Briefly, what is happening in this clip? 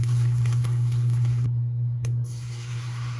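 Egg frying in a small square nonstick omelette pan: a steady sizzle with a spatula and chopsticks scraping and pushing the egg, over a steady low hum.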